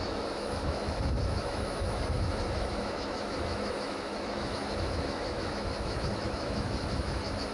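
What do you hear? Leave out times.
A fuel train's tank wagons rolling past with a low, uneven rumble, partly wind buffeting the microphone. A steady pulsing chorus of cicadas runs over it.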